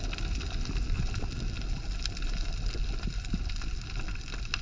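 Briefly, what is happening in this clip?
Water sloshing at the sea surface.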